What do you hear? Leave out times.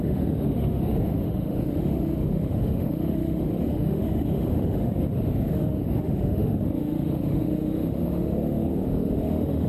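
Dirt bike engine running under load as it is ridden over sand, heard close up from a helmet-mounted camera.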